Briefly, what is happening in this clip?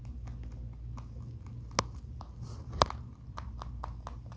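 Pet rabbit gnawing on a rattan ball and a bundle of wooden chew sticks: irregular small crunching clicks.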